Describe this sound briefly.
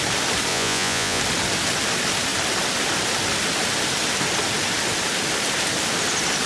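Thunderstorm: steady rain falling.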